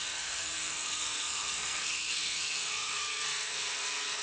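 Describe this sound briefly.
Handheld angle grinder cutting a floor tile: a loud, steady motor whine with the grinding of the blade through the tile.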